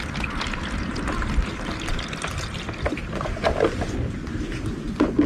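Water poured from a plastic jug into a cut-down plastic drinks bottle holding cut branches, trickling steadily, with a couple of brief gurgles in the second half.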